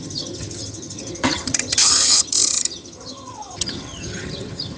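A nylon zip tie pulled through its ratchet head: a loud, rapid zipping rattle of clicks in two quick pulls about two seconds in. Birds chirp in the background.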